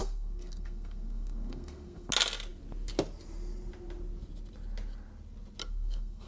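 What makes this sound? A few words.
power screwdriver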